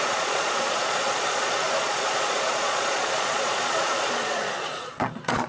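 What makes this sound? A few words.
hair dryer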